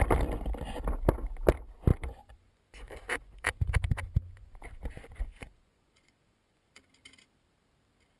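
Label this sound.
handling noise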